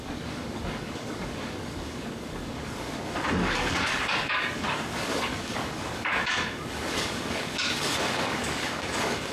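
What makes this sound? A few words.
dog, coat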